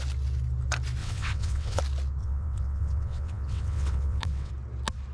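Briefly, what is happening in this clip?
Gerber LMF II knife working a piece of fatwood: about ten sharp clicks and cracks of the blade in the wood at uneven intervals, over a steady low rumble.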